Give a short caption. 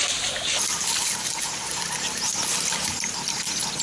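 Close-miked eating sounds.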